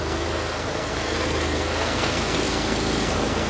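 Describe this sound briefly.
Diesel engine of a Cat CB24B tandem roller idling steadily.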